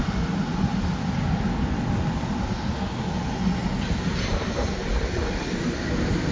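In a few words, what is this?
vehicle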